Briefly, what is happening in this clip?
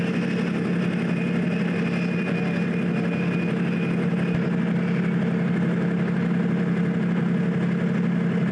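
A vehicle engine running steadily.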